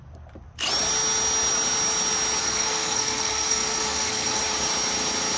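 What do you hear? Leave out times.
Power drill running with a steady motor whine, driving a twist bit into a rusted Phillips screw whose head is stripped, to drill it out of a bus marker-light housing.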